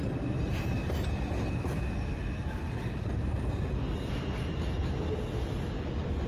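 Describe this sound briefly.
New York City subway train running on the rails.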